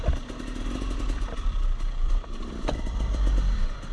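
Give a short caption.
Husqvarna dirt bike engine running under load on a trail ride, revving up and falling back several times, with the bike clattering over rough ground and a few sharp knocks.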